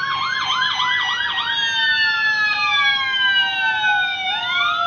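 Fire engine sirens: a siren yelping quickly, about three rises and falls a second, changes about two seconds in to a slow falling wail that starts rising again near the end, while a second siren tone falls slowly throughout.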